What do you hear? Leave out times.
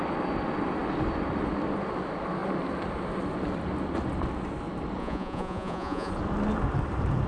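Steady wind rush on the microphone and tyre noise on asphalt from a Teverun Fighter Supreme 7260R electric scooter riding along.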